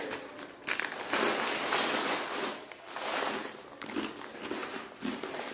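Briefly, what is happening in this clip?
Plastic instant-noodle packet crinkling while dry, uncooked instant noodles are bitten and crunched straight from the packet, with close-up chewing.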